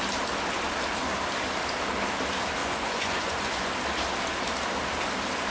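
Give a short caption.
Steady rain: a dense, even hiss with scattered drop taps.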